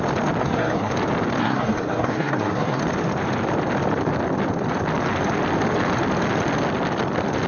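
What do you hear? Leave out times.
Steady loud drone of a paramotor trike's engine and propeller in flight, mixed with wind rushing over the microphone.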